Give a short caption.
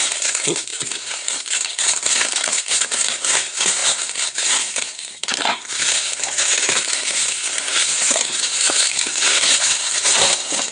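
Padded plastic mailer crinkling and rustling, with many small crackles, as scissors cut it open and hands work it.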